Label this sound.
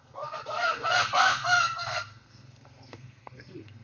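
rooster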